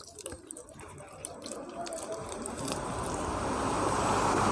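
Close-miked wet chewing of a mouthful of pork curry, with small clicks and squelches, getting louder toward the end.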